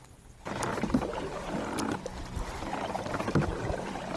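Kayak paddling: the paddle blades dip and splash through the water, starting about half a second in. Two sharp knocks, a light one about a second in and a louder one about three and a half seconds in.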